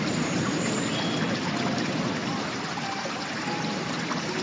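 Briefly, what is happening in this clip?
Water running and trickling steadily, like a babbling stream, with small bubbling plinks over an even rush.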